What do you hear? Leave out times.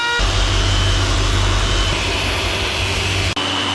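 Corded power tools running, spliced across several abrupt cuts.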